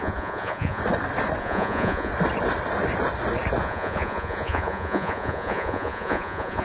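Stand-up paddle strokes and a foil board splashing through flat water, many irregular splashes as the board gets up to speed, with wind rumbling on the microphone.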